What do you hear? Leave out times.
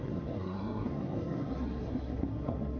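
Diesel engine of a tracked earthmoving machine running steadily under load, with scattered metallic clanks and knocks.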